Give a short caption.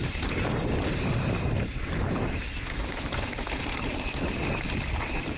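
Wind buffeting the microphone as a Yeti SB5 full-suspension mountain bike rolls quickly down a dirt singletrack, with tyre noise and a steady patter of small ticks and rattles from the bike over stones.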